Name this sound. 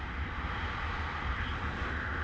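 wind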